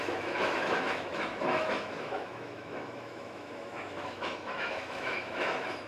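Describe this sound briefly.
Komatsu excavator demolishing a wood-frame house: its engine hums steadily under repeated cracking and crashing of splintering timber and falling debris.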